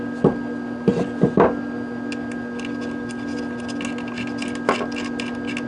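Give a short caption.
Pliers clicking and tapping against the nut of a panel connector on a metal chassis: scattered sharp clicks.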